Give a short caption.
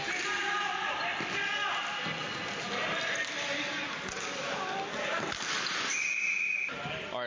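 Live ball hockey play in an arena: sticks clacking against the plastic ball and each other, the ball smacking the boards, and players shouting to one another.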